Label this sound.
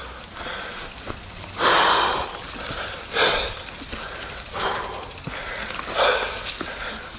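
breathing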